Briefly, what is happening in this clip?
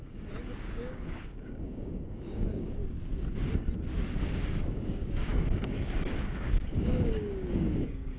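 Wind buffeting the camera's microphone in flight under a tandem paraglider, a loud steady low rushing with scattered small knocks.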